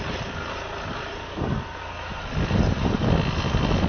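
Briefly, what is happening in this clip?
A vehicle travelling along a road, its running and road noise mixed with wind buffeting the microphone.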